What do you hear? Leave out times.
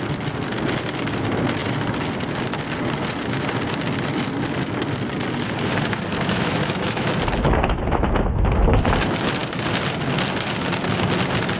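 Heavy rain falling on a car's windshield and roof, with low rumbles of thunder.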